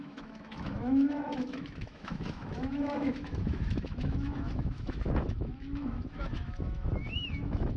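Cattle mooing: five short moos, about a second and a half apart, then a higher call near the end.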